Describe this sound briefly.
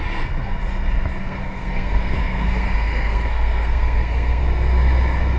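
Road traffic passing close to a moving bicycle, with wind rumbling on the microphone.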